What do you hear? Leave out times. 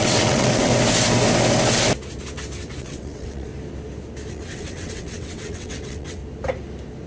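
A shoe finishing machine's motor and sanding wheels run steadily.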